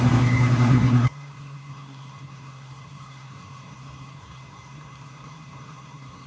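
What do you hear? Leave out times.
Diesel engines of heavy snow-removal machinery.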